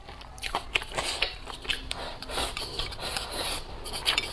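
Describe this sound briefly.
A person chewing a mouthful of fried rice with many small, irregular wet mouth clicks, while wooden chopsticks scrape and tap against a ceramic bowl.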